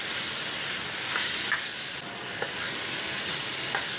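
Sliced raw pork frying in hot oil in a stainless steel wok: a steady sizzle as it is stirred, with three short clinks of the utensil against the pan.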